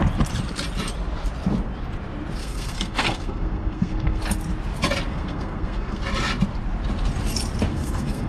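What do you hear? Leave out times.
Keys jangling and metal clicks and knocks as a wheel loader's cab door and padlock are handled, over the steady low run of a diesel engine.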